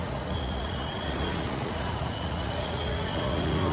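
Steady low hum of fire engines running, with a thin high whine that comes and goes.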